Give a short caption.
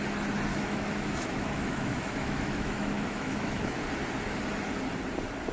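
Steady rumble and hum of an underground metro station platform.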